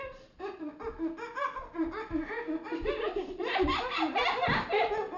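Children laughing and giggling in rapid bursts, getting louder about halfway through, with a few low thumps.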